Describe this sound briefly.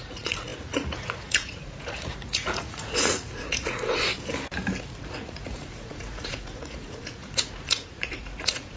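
A person chewing and biting into spicy pork in chili oil, close to the microphone: irregular mouth clicks and smacks with no speech.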